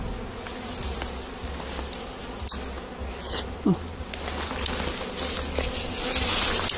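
Small wild honeybees (dwarf honeybees) buzzing steadily around their comb, with one bee flying close past the microphone about halfway through in a short falling buzz. A few sharp clicks are heard, around two and a half seconds in and near the end.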